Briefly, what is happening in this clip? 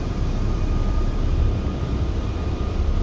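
Rail cart rolling along the steel rails of a ship's pipe duct: a loud, steady rumble from its wheels, swelling and easing a little as it goes, with a faint steady whine above it.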